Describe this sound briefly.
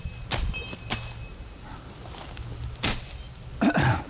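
Machete chopping brush and small branches.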